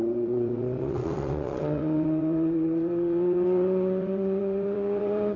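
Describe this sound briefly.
Toyota Echo's 1.5-litre four-cylinder engine at full throttle, heard from inside the cabin.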